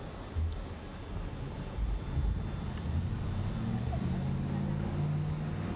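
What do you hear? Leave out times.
Night city street ambience: road traffic running past with a steady low rumble, and people's voices in the background.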